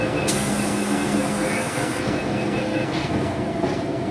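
MTR M-Train door-closing warning: a rapid run of evenly repeating beeps with a burst of hiss, then the saloon doors slide shut about three seconds in.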